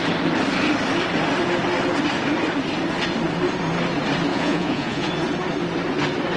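Goods train of tank wagons rolling past: a steady rumble of wheels on rail with a low hum, broken by occasional clicks from the wheels. It eases slightly near the end.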